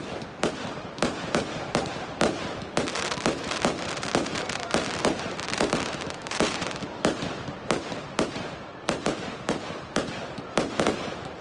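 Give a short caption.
Aerial fireworks bursting overhead in rapid succession.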